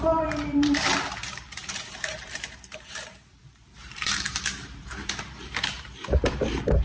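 A brief hum-like pitched sound falling slightly, then a run of irregular light clicks and taps from handling things while cooking in a kitchen.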